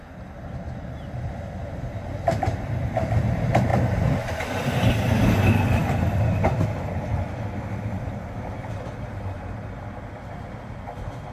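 Heritage electric tram passing close by: the low rumble of its wheels on the rails builds, is loudest as it goes past, then eases off as it moves away. A few sharp clicks from the wheels on the track come during the pass.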